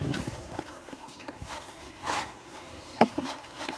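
A tennis racket striking a ball once, a single sharp pock about three seconds in, amid faint footsteps on a clay court.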